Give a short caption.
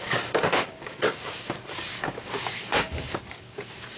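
Rear cover of a Dell Optiplex 9020 all-in-one computer being fitted back on by hand: the panel rubs and scrapes against the chassis, with irregular clicks and knocks as it is pressed down into place.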